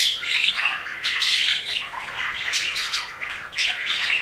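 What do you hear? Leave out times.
A flock of budgerigars calling together: a dense, unbroken chatter of many short, high calls overlapping one another.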